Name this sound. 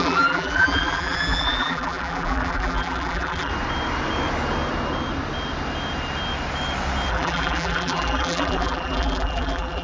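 fire engine siren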